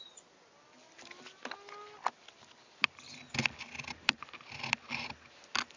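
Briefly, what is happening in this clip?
Kindling fire catching, crackling and popping irregularly.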